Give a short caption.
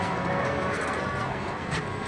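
Roadside traffic noise.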